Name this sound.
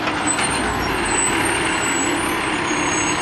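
garbage truck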